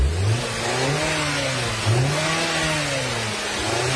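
A car engine running on a jump start from a portable lithium jump starter clamped to its battery, revved repeatedly so that its note rises and falls about every second and a half.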